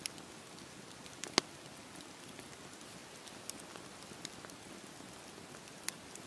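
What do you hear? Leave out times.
Wood fire crackling.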